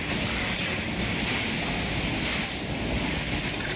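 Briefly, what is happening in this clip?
Steady, loud factory machinery noise from a packing line with a belt conveyor: a continuous even din with no breaks or distinct strokes.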